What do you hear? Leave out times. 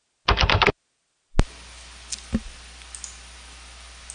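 A quick run of about five loud clicks.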